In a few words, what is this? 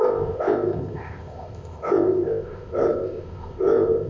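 dog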